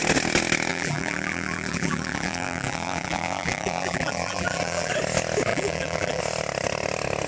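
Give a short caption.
Sport four-wheeler (ATV) engine running at full throttle as it climbs a steep sand hill.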